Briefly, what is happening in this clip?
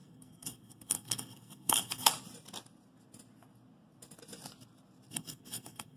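Small clicks, taps and scratchy rustles from hands handling the plastic parts of a car's clutch safety switch on cardboard and picking up a piece of wet sandpaper.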